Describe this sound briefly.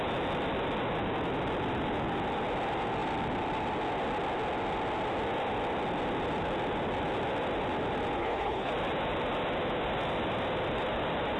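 Steady rushing wind and propeller noise picked up by a camera mounted on a small aircraft in flight, with a faint motor whine that wavers slightly in pitch.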